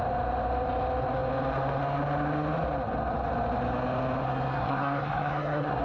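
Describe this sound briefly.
Yamaha TD1B racing motorcycle's two-stroke twin running at speed on track.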